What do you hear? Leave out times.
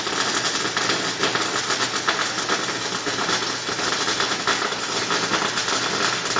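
MIG welder arc crackling and sizzling steadily as a bead is laid on a steel exhaust pipe joint.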